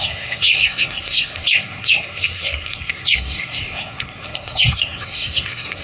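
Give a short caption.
Birds chirping.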